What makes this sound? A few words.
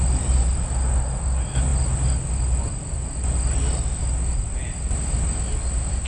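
crossing bell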